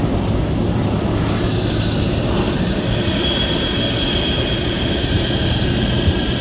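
Jet airliner's engines on a departure, a steady rumble joined about two and a half seconds in by a thin high-pitched whine.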